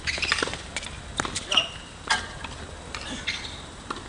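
Tennis player's footsteps and shoe squeaks on a hard court, with a few sharp knocks of the ball, over a steady low hum.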